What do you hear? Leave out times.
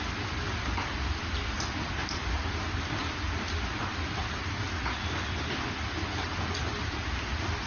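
Heavy rain pouring steadily, with scattered sharp drips striking nearby surfaces.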